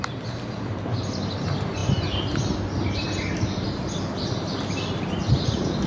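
Many small birds chirping and twittering at once, over a steady background hiss. A low rumble comes in near the end.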